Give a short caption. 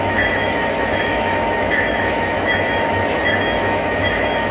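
Toy train running on a model railroad layout.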